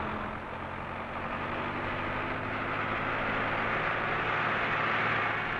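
Tractor engine running steadily, with a low hum under a rougher noise that grows louder over the second half.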